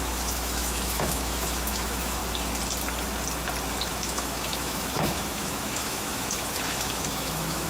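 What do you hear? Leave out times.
Cornstarch-coated chicken pieces sizzling faintly in hot oil in a frying pan, with scattered light pops and clicks as more pieces are set in with metal tongs.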